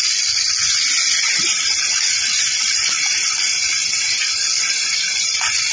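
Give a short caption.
Bacon sizzling in a metal mess tin over a gas canister stove: a steady high hiss that slowly grows quieter.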